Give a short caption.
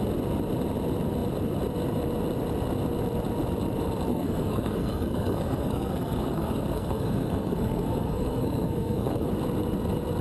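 Motorcycle engine running at a steady road speed, its pitch drifting slowly up and down, under loud wind rush on the bike-mounted camera's microphone.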